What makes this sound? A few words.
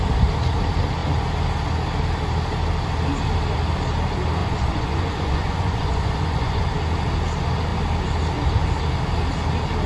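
diesel train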